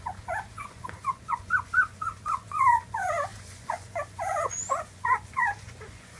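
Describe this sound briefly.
A litter of three-week-old miniature dachshund puppies crying, with many short cries that fall in pitch.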